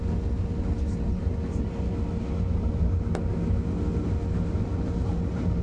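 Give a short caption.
Steady rumble of a narrow-gauge railway carriage running along the track, heard from on board, with wind on the microphone and a faint steady hum running through it.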